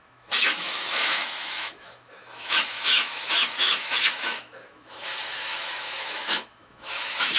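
Aerosol foam can spraying in hissing bursts: a long spray about half a second in, then a run of short quick squirts, another long spray, and a short one near the end.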